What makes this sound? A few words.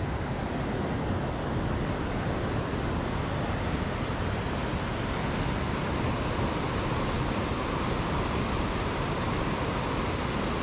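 stream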